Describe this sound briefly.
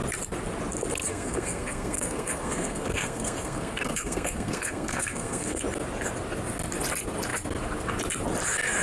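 Close-miked chewing and wet mouth sounds of a person eating rice and chicken curry by hand.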